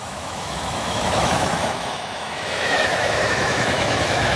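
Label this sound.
diesel train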